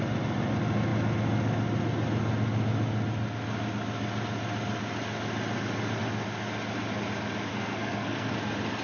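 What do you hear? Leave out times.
Norfolk Southern diesel-electric freight locomotives passing close by, their engines running with a steady low drone over the rumble of the train.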